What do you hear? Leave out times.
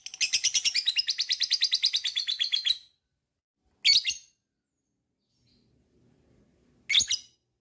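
Lovebird 'ngekek'.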